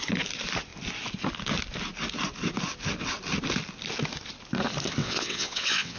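Knife cutting into the black plastic wrapping and cardboard of a sealed box: a run of scrapes, crackles and small clicks, with a few louder tearing rasps near the end.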